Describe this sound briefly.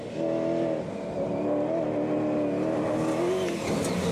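Cross-country rally pickup's engine accelerating hard on a dirt stage, its pitch climbing through the gears with sharp drops at the shifts and growing louder as it comes close.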